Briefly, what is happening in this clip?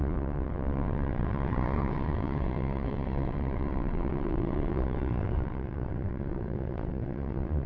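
City street traffic.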